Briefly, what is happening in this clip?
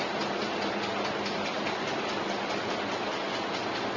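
Automatic chewing gum production line running: a loud, steady mechanical clatter of rapid fine ticks over a low hum, with no change throughout.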